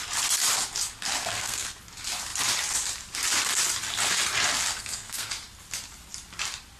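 Clear plastic bag crinkling in a run of bursts as it is pulled open and handled; the crinkling dies down about five and a half seconds in, leaving only a few faint clicks.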